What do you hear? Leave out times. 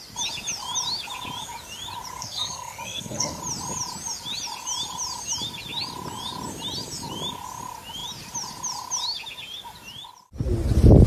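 Frogs calling.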